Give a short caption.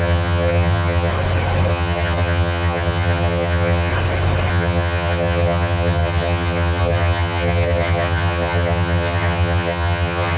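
Computer mouse clicking.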